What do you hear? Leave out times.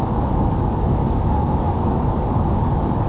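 Steady rushing of a fast-flowing river with whitewater, a constant low roar.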